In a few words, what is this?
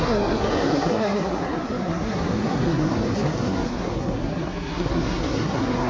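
surf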